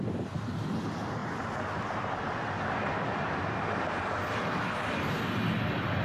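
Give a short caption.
Boeing 777's GE90 engines at takeoff thrust: a loud jet rush that builds as the aircraft rolls away.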